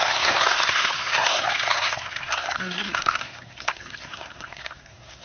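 Water pouring in a stream onto beef intestines in a plastic colander inside a metal basin, splashing as hands rub them clean. The pour stops a little after one and a half seconds in, leaving smaller splashes and drips.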